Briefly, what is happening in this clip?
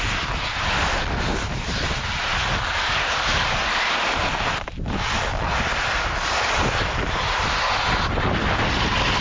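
Wind rushing over the microphone during a fast ski descent, with the continuous hiss and scrape of skis on packed snow.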